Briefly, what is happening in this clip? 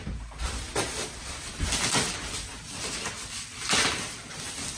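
Rustling of white packing wrap being pulled and unwound from a wooden chair's arm and leg, on and off, with a few short, sharper rustles.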